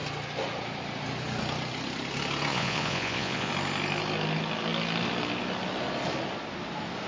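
Street traffic: a motor vehicle's engine running close by, a steady low hum over general road noise.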